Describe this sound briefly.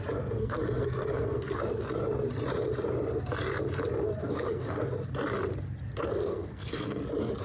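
Hand milking a cow into a partly filled steel bucket.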